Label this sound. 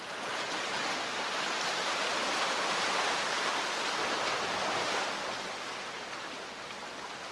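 river water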